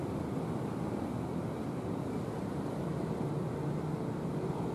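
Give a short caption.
Diesel locomotive engine running as it hauls a passenger train slowly toward the listener: a steady, loud drone whose pitch slowly rises and falls.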